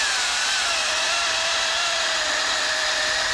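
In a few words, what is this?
chainsaw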